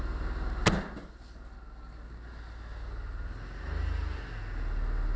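1996 Chrysler Sebring convertible's engine running at idle in a garage, with a sharp thump about a second in; around four seconds in the engine note swells and settles into a stronger steady hum as the car gets under way.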